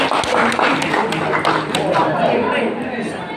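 Table tennis ball clicking off the paddles and table in a quick rally, about three hits a second, which stops a little under two seconds in. Voices chatter steadily underneath.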